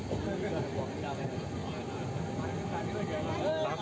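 Steady rumble of a moving train, heard from inside a carriage, with several people talking over it.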